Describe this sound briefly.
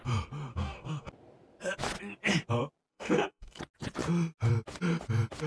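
A man's strained grunts and gasps of effort in short separate bursts, mixed with short crunching sounds.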